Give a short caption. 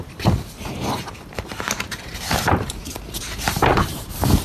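Pages of a picture book being turned by hand: a series of short paper rustles and flaps as the cover is opened and the front pages are leafed through.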